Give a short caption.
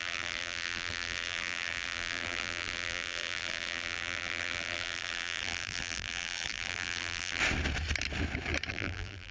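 Wind rushing and buffeting over a helmet-mounted camera's microphone during a parachute jump.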